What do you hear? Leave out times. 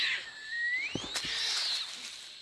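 Borneo rainforest animal calls.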